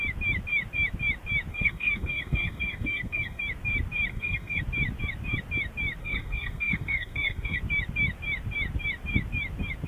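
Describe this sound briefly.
Falcon chick begging.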